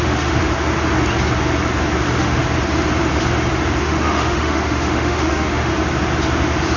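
Steady low mechanical hum and rumble of background machinery, with a few faint clicks of handling.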